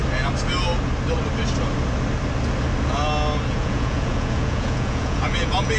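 Steady low drone of a semi-truck's engine and road noise heard inside the cab while driving at highway speed.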